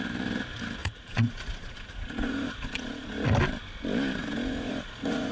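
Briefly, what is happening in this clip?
Enduro dirt bike engine revving up and down again and again as it is ridden over the track, broken by a series of sharp loud knocks and clatter.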